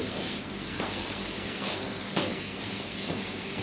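Handheld whiteboard eraser rubbing across a whiteboard, a steady scrubbing as the board is wiped clean.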